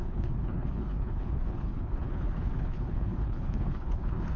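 Cabin noise of a 2003 Ford F-150 with a turbocharged 5.4 L Triton V8 under way: a steady low engine and road rumble, with faint light ticks in the second half.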